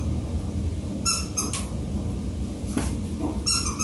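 Squeaky dog toy being squeezed, giving quick double squeaks three times, about a second and a half apart.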